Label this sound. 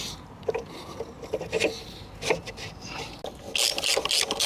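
hand tool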